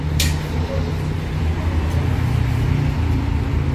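Low, steady engine hum of street traffic, with one sharp click about half a second in.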